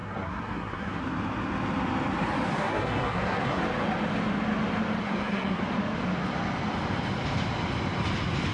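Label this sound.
freight train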